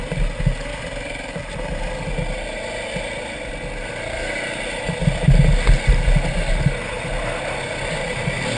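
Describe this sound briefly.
Dirt bike engine running under way, rising and falling with the throttle, mixed with rough wind buffeting on the helmet microphone.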